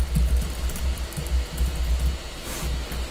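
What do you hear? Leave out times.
Computer keyboard typing: a run of irregular key clicks as a short sentence is typed, over a low steady hum.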